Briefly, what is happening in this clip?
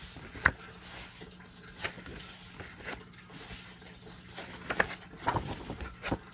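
Pages of a paperback colouring book being turned and smoothed down by hand.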